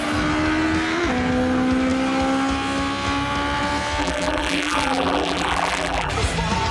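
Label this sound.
car engine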